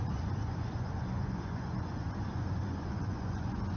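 Steady outdoor background noise: a low rumble with faint, steady high-pitched tones above it.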